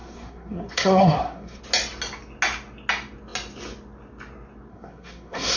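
Metal spoon clinking and scraping against a ceramic bowl in a run of sharp clicks as rice and stew are scooped up and eaten. A short falling vocal sound comes about a second in.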